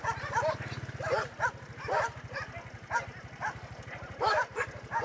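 Many dogs barking and yelping at once, short barks overlapping in quick succession, over a steady low hum.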